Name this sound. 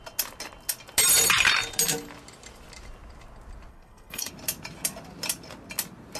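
plastic breaking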